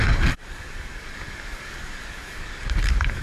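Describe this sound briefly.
Strong gusty wind buffeting the camera's microphone as a low rumble with scattered sharp clicks.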